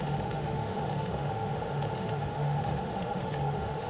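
Dual shield flux-cored arc welding with ESAB 7100 wire, the torch weaving a vertical fill pass: a steady arc sizzle with faint crackles throughout.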